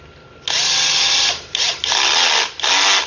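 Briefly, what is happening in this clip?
National (Panasonic) EZT105 12-volt cordless drill/driver running off the trigger in several bursts with short pauses between them, spinning up each time.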